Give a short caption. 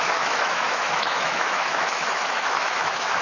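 Studio audience applauding steadily, interrupting the guest mid-sentence.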